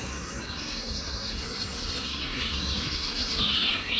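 Birds singing faintly: a run of high chirps and fast trills that grows busier in the second half, with a quick rising note near the end.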